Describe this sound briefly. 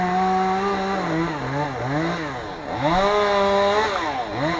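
Chainsaw cutting the top out of a spruce, revved in about a dozen bursts, its pitch climbing and falling with each.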